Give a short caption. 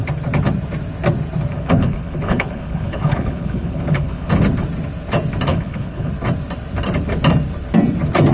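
Scattered metal clicks and knocks as a tubular cam lock's retaining nut and cam arm are handled and tightened with a tool under a steel tool cabinet.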